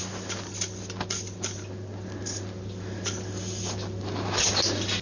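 Compressed air hissing from a compressor hose's inflator chuck on the valve of a homemade gas-cylinder autoclave as it is pumped to about 1.1 atmospheres: one loud hiss at the start, then a few short hisses and clicks. A steady low hum runs underneath and stops shortly before the end.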